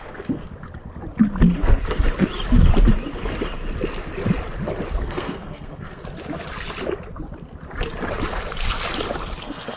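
Wind buffeting the microphone and water noise around a small open boat at sea, with a few low knocks early on and a single sharp click near the end.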